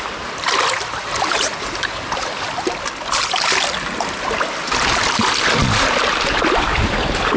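Shallow seawater splashing and trickling as a hand swishes a mud mussel through it, with small scattered clicks; the splashing is heavier in the second half.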